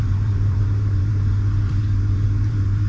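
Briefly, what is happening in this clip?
Steady low hum.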